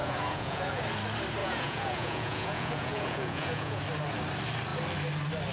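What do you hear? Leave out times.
Engines of racing vans running hard around an oval track, a steady loud din, with spectators' voices mixed in.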